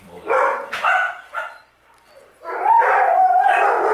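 Alaskan Malamute vocalizing: three short calls in the first two seconds, then a longer call with a falling pitch.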